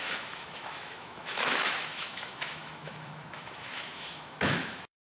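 Handling noise from a hand-held roll of stretch wrap in plastic ring holders: a short swish about one and a half seconds in and a sharp knock near the end, after which the sound cuts off suddenly.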